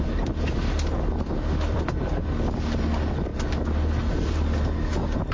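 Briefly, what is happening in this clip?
Fishing boat's engine running steadily with a low hum, under heavy wind buffeting on the microphone, with frequent short knocks throughout.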